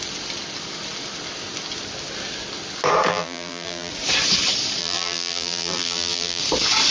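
Tomato paste and ground spices sizzling in hot oil in a non-stick frying pan. About three seconds in there is a sharp clack, and from about four seconds a slotted spatula scrapes and stirs the paste around the pan in repeated strokes over the sizzle.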